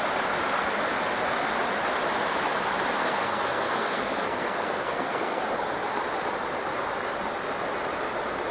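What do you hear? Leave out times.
Small mountain waterfall splashing into a rocky stream, an even rushing hiss of falling water.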